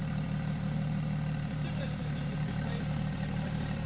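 A Porsche 992 GT3 Touring's 4.0-litre flat-six idling steadily and loudly through an aftermarket Dundon exhaust, with a header in place and the centre muffler removed.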